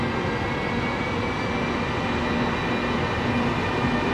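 FS E.402 electric locomotive hauling a passenger train slowly into the station: a steady rolling rumble with a few held whining tones from its motors and equipment.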